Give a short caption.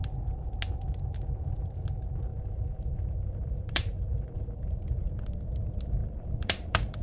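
Wood fire burning in a wood stove, crackling with many irregular sharp pops, a few of them louder, over the steady low rumble of blizzard wind.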